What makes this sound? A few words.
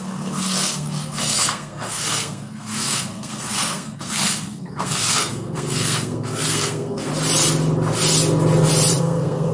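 blackboard eraser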